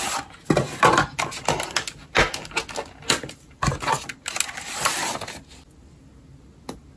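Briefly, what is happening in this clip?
A laptop, a tablet and a stylus box being set down and handled on a desk: scattered knocks and taps of the devices against the desk and each other, with rustling and scraping of packaging in between.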